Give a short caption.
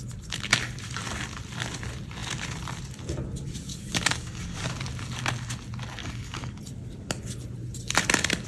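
Hands crushing and crumbling gym chalk, dry chunks and powder breaking up in the fingers: irregular crunches and crumbles. A steady low hum runs underneath.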